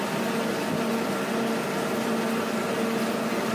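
Tram moving: a steady drone of its drive with a low hum, over road and wind noise.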